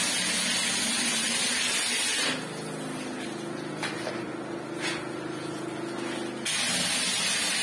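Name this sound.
plaster sprayer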